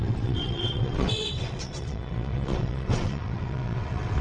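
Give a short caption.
Riding in an electric rickshaw: a steady low hum of the ride over the street.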